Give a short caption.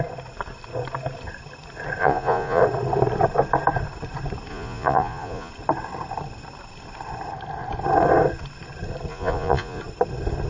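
Underwater sound through a camera's waterproof housing.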